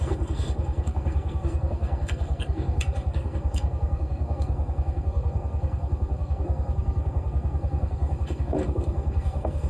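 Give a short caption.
A small engine runs steadily with a fast low pulse.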